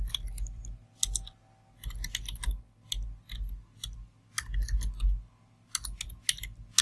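Typing on a computer keyboard: bursts of quick keystrokes separated by short pauses.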